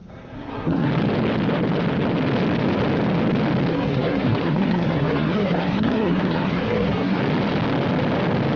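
Agena upper stage's Bell XLR81 liquid-fuel rocket engine firing on a static test stand. The noise builds over about a second into a loud, steady rush of exhaust that holds without change, then drops off abruptly near the end.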